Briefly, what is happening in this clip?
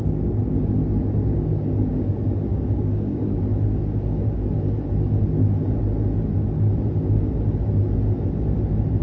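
Steady cabin drone of a Dash 8-100 twin turboprop: a constant engine and propeller hum with a low, even tone, unchanging throughout.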